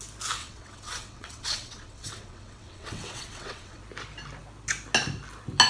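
Close-up crisp biting and crunchy chewing of a raw green pod vegetable. A run of sharp crunches comes about every half second, fades in the middle, and ends with a few louder crunches near the end.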